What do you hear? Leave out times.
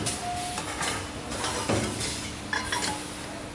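Metal water-bottle bodies and parts clinking and knocking against each other and the press fixtures as they are handled, with many sharp knocks and short metallic rings through a busy factory background.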